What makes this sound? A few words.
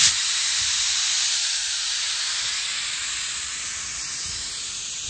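tire inflator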